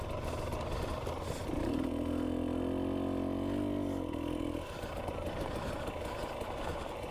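Dirt bike engine running, revving up about one and a half seconds in, holding the higher pitch, then dropping back about four and a half seconds in.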